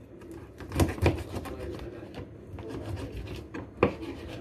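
Knife cutting a whole raw chicken in half on a plastic cutting board: rasping, crunching strokes through the carcass, with three sharp knocks, two about a second in and one near the end.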